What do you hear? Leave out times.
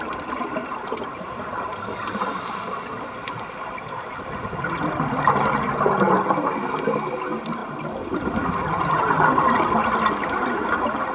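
Scuba diver's regulator breathing underwater, picked up through a GoPro's waterproof housing.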